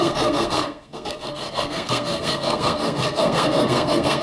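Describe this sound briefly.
Ryoba Japanese pull saw cross-cutting a pine bench leg: quick, even saw strokes in three runs.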